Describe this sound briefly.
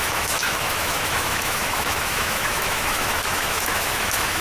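Heavy rain falling steadily: a continuous hiss with many sharp individual drop ticks scattered through it.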